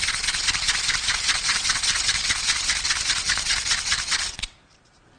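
Emery cloth rubbed rapidly back and forth around the shaft sleeve of a Bell & Gossett Series 1510 pump bearing assembly, buffing the tarnish off it. The scrubbing stops abruptly a little over four and a half seconds in.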